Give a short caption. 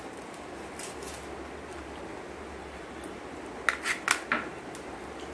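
Kitchen knife tapping and clicking against a plastic cutting board while dragon fruit is cut.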